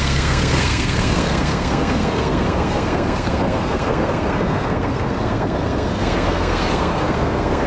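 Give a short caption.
Motorcycle engine running while riding, mostly covered by steady wind rush on the microphone.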